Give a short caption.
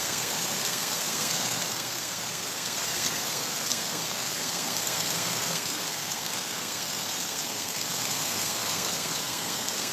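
Heavy rain falling in a steady downpour on concrete paving, leaves and a sheet roof, with runoff pouring off the roof's edge.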